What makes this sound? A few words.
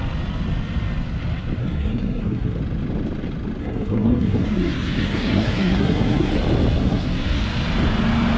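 ute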